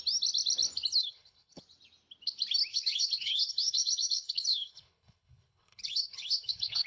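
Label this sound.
goldfinch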